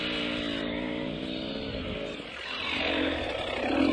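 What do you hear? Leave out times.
2019 KTM 300 XC-W TPI single-cylinder two-stroke dirt-bike engine revving up and down repeatedly as the bike is ridden along a rough trail, with clatter from the bike over the ground.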